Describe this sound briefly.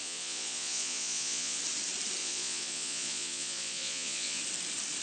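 Several N-gauge model trains running on a quadruple-track layout.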